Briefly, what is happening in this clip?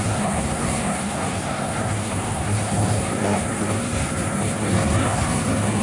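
Pressure washer running steadily with a steady motor-and-pump hum, while its rotary turbo nozzle sprays a hissing jet of water against a brick wall.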